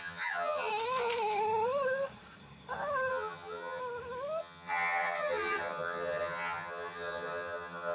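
Several long, high-pitched howls in a row, wavering and sliding in pitch, each held for one to three seconds with short breaks between.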